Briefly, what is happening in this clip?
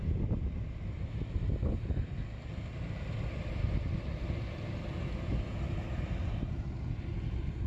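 Combine harvester running while it harvests barley, a steady low rumble with wind buffeting the microphone.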